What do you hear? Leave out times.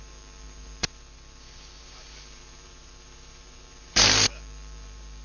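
Steady electrical mains hum from the recording chain.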